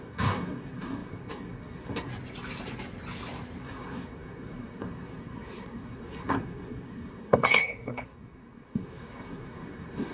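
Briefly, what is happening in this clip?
Kitchen handling sounds of bread dough being mixed: a wooden spatula scraping and knocking in a large plastic mixing bowl, with scattered clicks and taps over a steady low hum.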